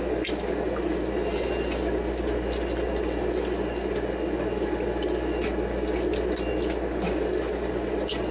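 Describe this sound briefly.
A spatula stirring a thick, creamy chicken-and-rice mixture in a stainless steel pan: a quiet, steady wet squelching with a few faint clicks of the spatula against the pan.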